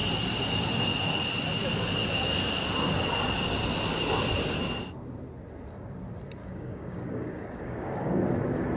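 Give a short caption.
Jet engine noise of F-22 Raptor fighters flying past.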